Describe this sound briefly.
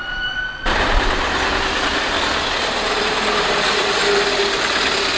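A siren wails in the distance.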